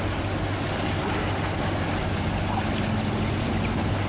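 Car ferry's engines running with its twin propellers churning the water: a steady low drone over the rush of the propeller wash as the ferry manoeuvres to line up with the landing. A second, higher engine note comes in about halfway through.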